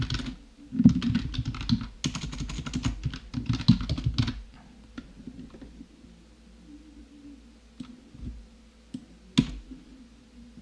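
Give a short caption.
Typing on a computer keyboard.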